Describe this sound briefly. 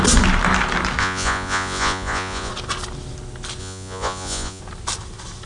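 The drum kit's last ringing dying away after a piece ends.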